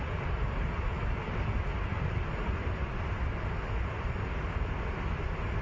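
A river in flood after a dam burst: a loud, steady rush of fast-moving water.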